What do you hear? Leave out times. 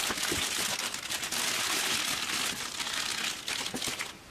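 Cake-mix bag crinkling and tearing open and the dry mix poured into a ceramic mixing bowl.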